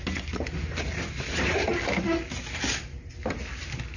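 Old paper envelopes and documents rustling and shuffling as they are handled and leafed through, with scattered short crinkles and taps.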